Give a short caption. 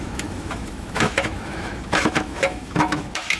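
Irregular metallic clicks, clinks and taps of a hand tool working sheet metal in a car's engine bay.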